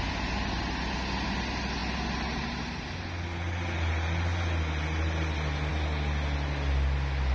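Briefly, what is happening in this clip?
Heavy diesel trucks working under load on a climb: a container tractor unit's engine running as it pulls away.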